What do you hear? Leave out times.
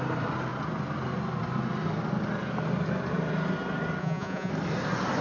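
Car driving, heard from inside the cabin.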